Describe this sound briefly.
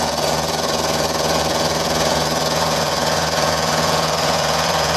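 Milling machine spindle running.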